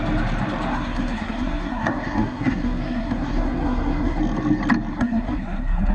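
7¼-inch gauge miniature railway locomotive running steadily as it pulls its train along the track, with a constant low hum. Three sharp clicks come from the running gear, one about one and a half seconds in and two close together about four and a half seconds in.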